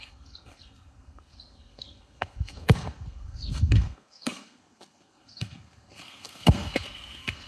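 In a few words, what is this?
football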